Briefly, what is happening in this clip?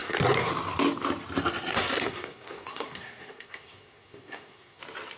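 Plastic dome diffuser of an LED ceiling light being pried and twisted off its base by hand and with a slim tool: irregular clicks, creaks and scrapes of plastic on plastic.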